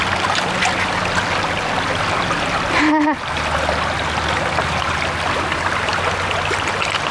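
Shallow creek water trickling over stones, with many small ticks and splashes. A brief voice sound about three seconds in.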